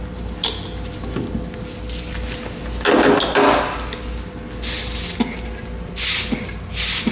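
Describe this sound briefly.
Handling noise of a neonatal intubation on a manikin.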